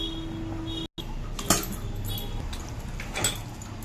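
Marinated chicken being mixed by hand with green chutney paste in a steel bowl, with two sharp clinks against the bowl. A short dropout comes about a second in.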